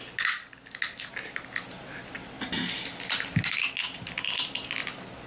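Eating sounds: a person chewing snow crab and sucking on her fingers, a string of irregular clicks and smacks, the sharpest about half a second in.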